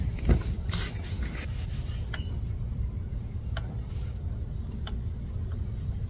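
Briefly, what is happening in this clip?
Scattered metallic clicks and clinks of a socket on an extension and ratchet being handled and fitted to a bolt on the transmission.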